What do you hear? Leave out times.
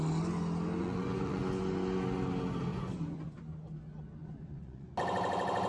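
Drift cars sliding in tandem: the engines run at high revs, their pitch climbing and falling as they rev, with tyre squeal and skidding.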